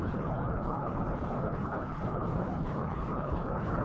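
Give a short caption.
Steady rush of wind buffeting an Insta360 X4 camera's microphone while riding a road bike, mostly a low, even rumble.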